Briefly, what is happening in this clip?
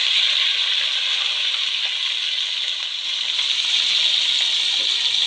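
Chopped onion and ginger-garlic paste frying in hot oil in a karahi.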